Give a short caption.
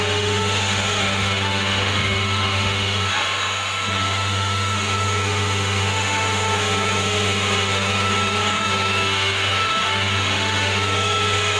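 JR Forza 450 electric RC helicopter hovering low, its main rotor whirring with a steady motor and gear whine.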